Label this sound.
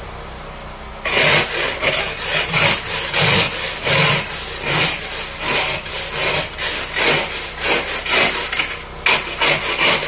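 ice scraper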